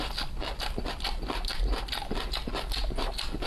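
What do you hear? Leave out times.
A person chewing a mouthful of raw Chinese green onion close to the microphone.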